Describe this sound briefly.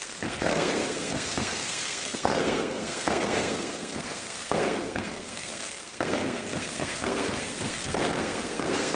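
A 72-shot fireworks cake firing straight up in rapid succession: a continuous barrage of launches and bursts.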